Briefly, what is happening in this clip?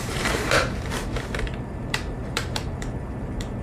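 A few faint, sharp clicks over quiet room tone.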